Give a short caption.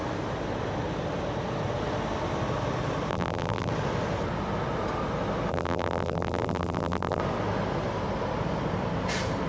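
Steady vehicle engine and road noise from freeway traffic and emergency vehicles.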